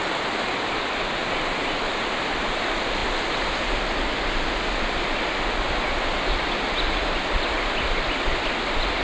土板產業道路, Tuban, Daren Township - Standing on the cliff
Early morning mountain, Standing on the cliff, Bird cry, Stream sound